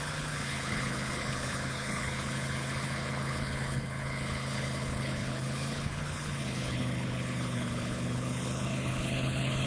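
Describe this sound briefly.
GMC 6.5-litre turbo-diesel V8 held at high revs for a burnout, spinning its rear tyres on wet tarmac.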